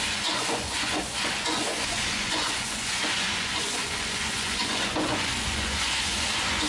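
Glass noodles and napa cabbage sizzling in a hot wok while a spatula stirs and tosses them, scraping against the pan now and then.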